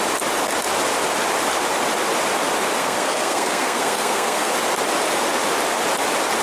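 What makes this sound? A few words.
river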